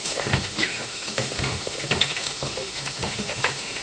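Wooden spoon stirring chunks of oxtail in thick sauce in a stainless steel pot: irregular wet scrapes and light knocks against the pot.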